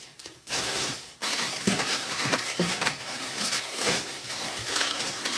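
Packaging rustling and crinkling as items are handled and pulled out of a box. The dense crackling begins just under a second in, with scattered small clicks and knocks.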